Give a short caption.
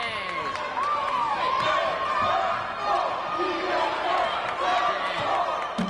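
Live indoor basketball game: the ball bouncing and players moving on the hardwood court, with spectators' voices and shouts all through.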